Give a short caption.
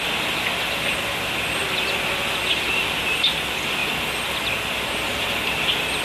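Steady outdoor background hiss with a few faint, short chirps or ticks scattered through it.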